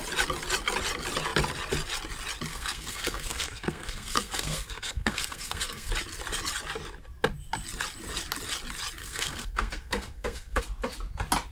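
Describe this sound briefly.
Cupcake batter being stirred by hand in a bowl.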